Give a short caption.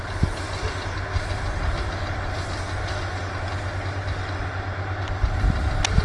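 Tractor engine running steadily as it pulls a Feraboli Trotter Omnia baler-wrapper combination through the field.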